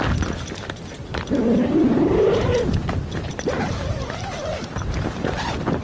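A tent's door zipper pulled open in one sweep, its pitch wavering with the pull, followed by rustling of the tent's nylon fabric and a few light knocks.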